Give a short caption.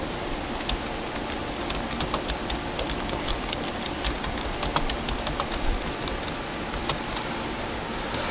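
Typing on a computer keyboard: irregular key clicks in short runs, with a few louder strokes among them.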